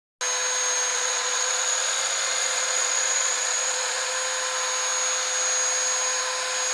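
Drill spinning a 3-inch sanding pad with 400-grit sandpaper, wet-sanding a plastic part with soapy water. It starts suddenly just after the beginning: a steady motor whine with a high whistle over a constant rush of sanding noise.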